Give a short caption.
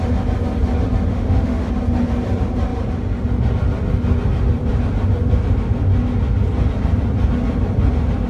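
Steam rack locomotive of the Snowdon Mountain Railway pushing its carriage uphill, heard from inside the carriage: a loud, steady rumble with droning tones running through it.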